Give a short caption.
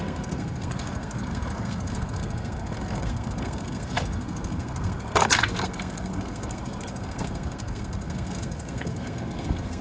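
Bicycle rolling along a concrete sidewalk: a steady rumble of tyres with rattling and clicking from the bike.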